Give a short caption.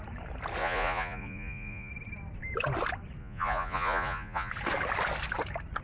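Shallow muddy water splashing and sloshing in a run of irregular splashes as hands and legs churn through it and the mud.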